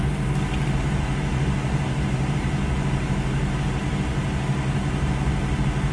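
A steady low hum with faint hiss.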